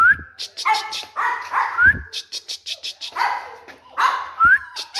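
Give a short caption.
Pomeranian puppies yapping and whining in bursts, with short gaps between them.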